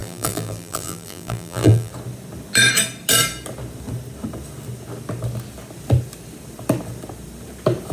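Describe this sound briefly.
Metal spoons clinking and scraping on a ceramic dinner plate as ice cream is spooned onto it, with other tableware being handled, in scattered irregular clatters.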